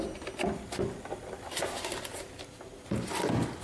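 Light clicks and taps of gloved hands working plastic engine-bay parts: sensor wiring and the plastic air filter box. A louder cluster of knocks comes about three seconds in as the air box lid is set in place.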